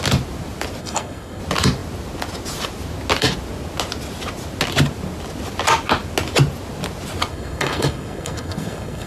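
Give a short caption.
A deck of tarot cards being shuffled by hand: soft, quick card slaps and clicks in irregular runs, with short pauses between them.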